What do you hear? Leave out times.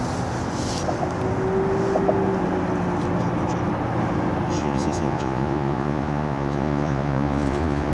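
Steady road traffic noise from a bridge overhead.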